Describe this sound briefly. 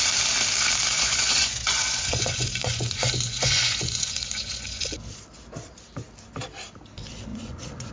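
A piece of pork sizzling and frying in its own rendered fat in a non-stick wok, with tongs scraping as it is turned.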